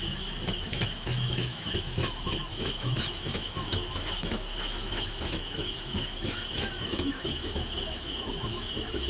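Steady high-pitched chirring of insects, with scattered soft knocks and scrapes of a hand hoe working dry soil.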